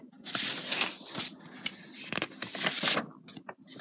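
Pages of a folder of drawings being handled and turned: a rustling that comes and goes for about three seconds, then a few light taps near the end.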